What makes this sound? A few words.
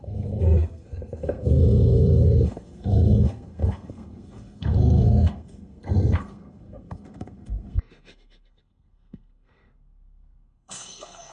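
dog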